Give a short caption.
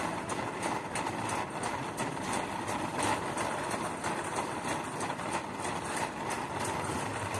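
Metal shopping carts rattling as they roll over a concrete floor, a dense clatter of small clicks over a steady hum of store noise.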